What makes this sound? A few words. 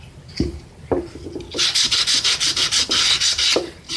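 sandpaper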